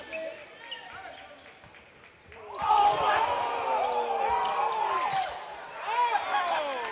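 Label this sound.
crowd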